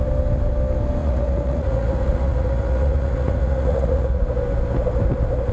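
Wind rush on the microphone and the steady drone of a BMW R1200 GS Adventure's boxer-twin engine cruising at highway speed, its hum dipping slightly in pitch about two seconds in.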